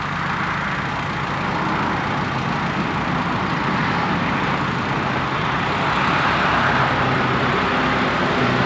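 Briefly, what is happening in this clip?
VW T5 camper van driving on the motorway.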